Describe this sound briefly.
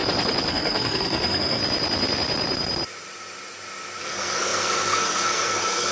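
Handheld pulsed laser rust cleaner firing on rusty steel: a rapid, even crackling buzz of laser pulses with a high whine.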